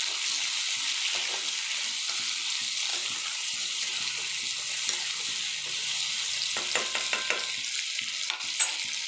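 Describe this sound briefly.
Chopped onions, tomatoes and cashews with cumin seeds sizzling steadily in hot oil in a nonstick wok. A spatula clicks and scrapes against the pan now and then.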